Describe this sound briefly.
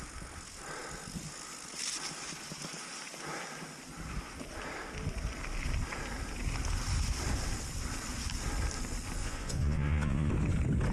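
Wind buffeting the microphone of a camera on a mountain bike being ridden down a trail, mixed with a low rumble from the tyres and the rough ground.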